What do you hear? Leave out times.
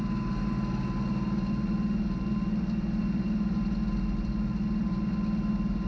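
Farmtrac 26H compact tractor's diesel engine running at a steady speed while the tractor drives, heard from the driver's seat.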